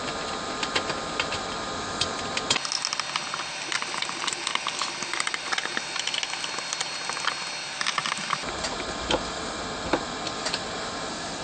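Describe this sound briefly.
Small clicks, taps and rattles of hand tools and small metal parts being handled at a workbench, coming irregularly over a steady low hiss.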